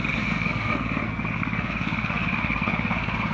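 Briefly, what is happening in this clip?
Small Hammerhead Torpedo kids' go-kart engine running as the kart drives on gravel pushing a plastic toy ride-on car, its level rising and falling.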